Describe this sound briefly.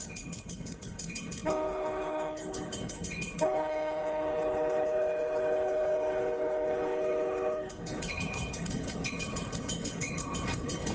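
Railroad crossing bell ringing rapidly as an approaching diesel freight locomotive sounds its air horn for the crossing in the standard long, long, short, long pattern.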